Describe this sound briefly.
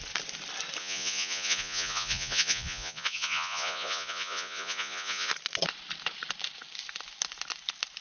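Campfire crackling with many sharp pops, and eggs sizzling and frying on a flat rock heated over the fire.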